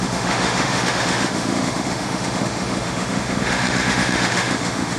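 Rally car's engine idling steadily while the car stands still, heard from inside the cabin.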